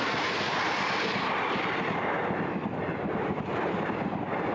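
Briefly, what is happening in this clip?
Indian Railways passenger coaches passing close by at speed. The wheels make a loud rush on the rails with a regular clickety-clack over the rail joints.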